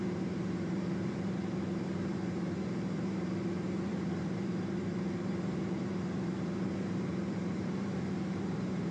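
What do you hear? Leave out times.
Cessna P210 Centurion's turbocharged six-cylinder piston engine and propeller in steady flight, heard inside the cabin as a constant low drone with no change in pitch or level.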